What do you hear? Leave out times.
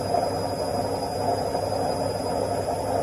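Front-loading washing machine on its spin cycle: a steady whirring hum from the spinning drum and motor, unchanging throughout.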